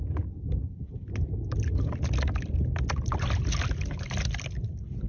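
Water sloshing and splashing in a plastic basin as it is dipped into shallow ditch water, with a dense run of small splashes from about one to four seconds in over a steady low rumble.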